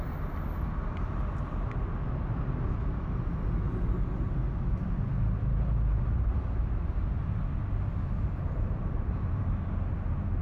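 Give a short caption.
Road traffic crossing the steel-girder bridge overhead, heard from underneath as a steady low rumble and hum that swells and eases as vehicles pass.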